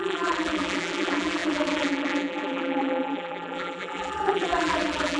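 IndyCar race cars at speed passing one after another. Each high engine note drops in pitch as the car goes by, twice in turn.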